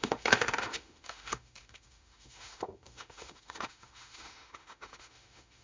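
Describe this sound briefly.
Folded white cardstock card bases being handled: slid, shuffled and set down, with light taps and paper rustles.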